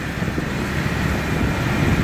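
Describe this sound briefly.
Motor scooter running on the move, heard from the pillion seat, with wind rushing over the microphone.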